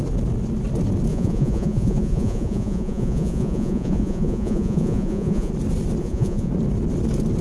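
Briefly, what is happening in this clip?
Steady low rumble of a Mitsubishi Mirage driving along an open road, heard from inside the cabin: engine and tyre noise with no breaks or changes.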